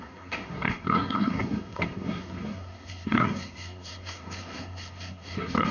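Pigs grunting: three short grunts, about half a second in, about three seconds in and near the end, over a steady low hum.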